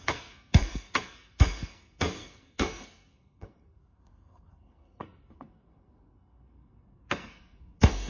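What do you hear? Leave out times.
Hammer blows on a tubular bearing installer, driving a new lower steering head bearing down onto a Honda CRF450R steering stem.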